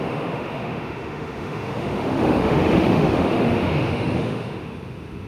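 Heavy ocean surf breaking and washing up a sandy beach: a steady rush of waves that swells about two and a half seconds in, then fades away near the end.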